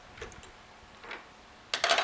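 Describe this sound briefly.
Metal clicks and clinks at a lathe chuck as the workpiece is loosened and taken out by hand.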